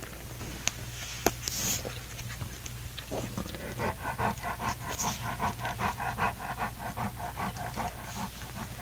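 Adult English Mastiff panting, a quick even rhythm of about four breaths a second that starts about three seconds in and eases off near the end.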